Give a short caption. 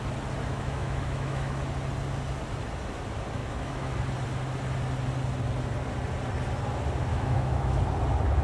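Eurocopter EC135 P2 helicopter, with twin turboshaft engines and a Fenestron tail rotor, lifting off and flying away: loud turbine whine and rotor noise.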